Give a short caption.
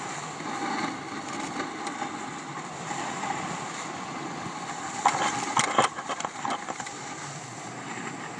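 A snowboard sliding and carving down packed snow. The edge scrape and wind on the pole-mounted camera's microphone make a continuous rough hiss that rises and falls unevenly.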